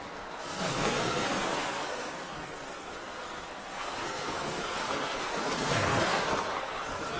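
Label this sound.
sea waves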